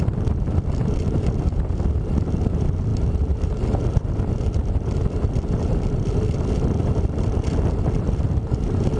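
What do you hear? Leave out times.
Steady wind rush on the microphone of a camera riding on a moving bicycle: a dense, unbroken low rumble with no engine note.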